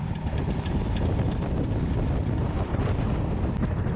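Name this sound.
diesel truck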